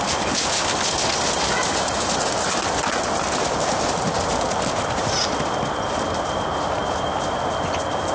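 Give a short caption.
Welsh ponies' hooves clip-clopping as they move about, a continuous patter of many quick hoof strikes that grows busier at times.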